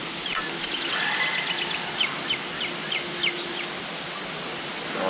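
A bird calling a run of short, falling chirps, about three a second, over quiet riverside ambience, after a single sharp click about half a second in.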